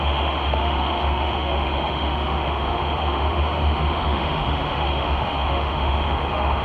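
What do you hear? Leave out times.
2016 Infiniti QX80's 5.6-litre V8 idling steadily, a constant low hum.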